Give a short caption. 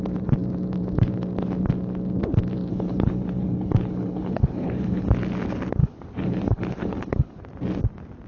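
Playback noise of a Dictabelt telephone recording.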